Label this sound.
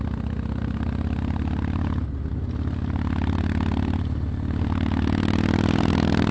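motorcycle engine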